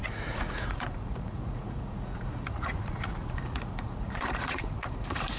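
Scattered sharp clicks and light rattles as hand clippers are worked on a piece of scrap, with the loudest clicks near the end.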